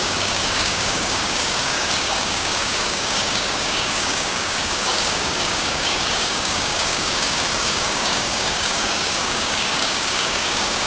Rijeka, Croatia - Building under construction